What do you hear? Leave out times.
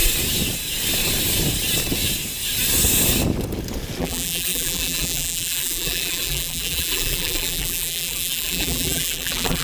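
Wind buffeting an action camera's microphone as a bicycle rolls over a wet, slushy pump track, with tyre noise and knocks from the bike over the bumps. The noise changes abruptly several times.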